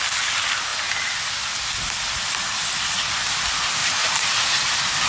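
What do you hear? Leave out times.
Small dogs' paws pattering and rustling through grass as they run and play, over a steady outdoor hiss.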